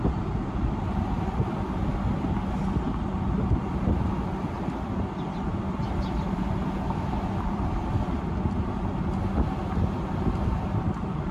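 A car driving along, heard from inside: steady engine and road rumble with a low hum, and a few light knocks.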